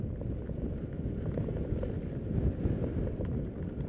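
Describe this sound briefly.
Wind buffeting the microphone over the rumble and rattle of a mountainboard rolling fast down a grass slope.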